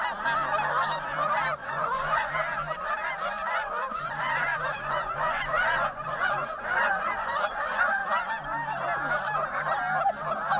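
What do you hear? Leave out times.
A large flock of Canada geese honking, many calls overlapping in a continuous chorus.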